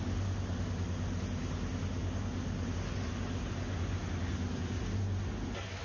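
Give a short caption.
Volvo Penta TMD diesel engines of a Cruisers 4370 express yacht running under way.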